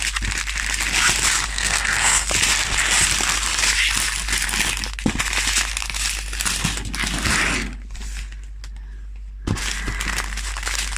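Small plastic zip bags of diamond-painting drills crinkling as they are handled, with a quieter break of a second or two near the end before the crinkling starts again.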